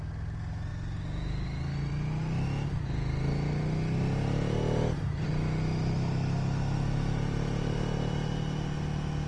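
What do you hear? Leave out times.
CFMOTO Ibex 800T's parallel-twin engine through a Leo Vince slip-on exhaust with the baffle removed, accelerating hard with rising revs broken by short dips at each upshift.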